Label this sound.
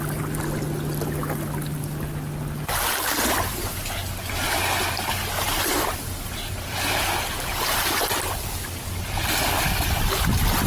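water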